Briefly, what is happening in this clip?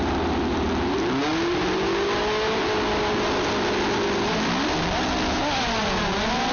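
Two drag race cars launching side by side: engines held steady at high revs on the line.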